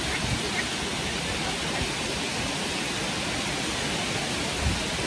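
Steady rushing noise of wind and surf at the shore, with a couple of low thuds of wind on the microphone, the loudest about four and a half seconds in.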